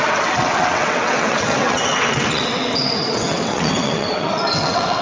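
Basketball game sounds in a sports hall: the ball bouncing on the court and basketball shoes squeaking on the floor, with a run of short, high squeaks from about two seconds in. Voices echo in the hall.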